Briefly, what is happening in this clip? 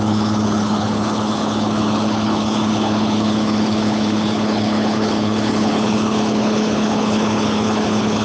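Wirtgen W 100 F cold milling machine running steadily while it mills asphalt, a continuous diesel drone with a steady low hum.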